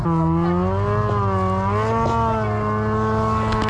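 Snowmobile engine running, its pitch dipping as the throttle eases at the start, then holding fairly steady with small rises and falls in revs.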